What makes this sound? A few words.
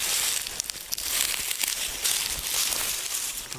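footsteps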